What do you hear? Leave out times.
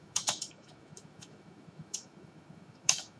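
Sharp, isolated clicks of computer controls being pressed while stepping through on-screen menus: about seven, spread irregularly.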